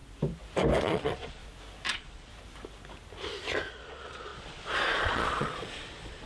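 Rubbing and rustling of a plush toy being hugged and squeezed, with a few short knocks and clicks, then a longer soft hiss about four and a half seconds in.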